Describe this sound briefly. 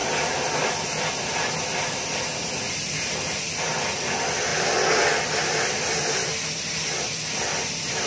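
Gravity-feed paint spray gun hissing steadily with compressed air as it sprays paint, the hiss swelling at moments as the spray changes.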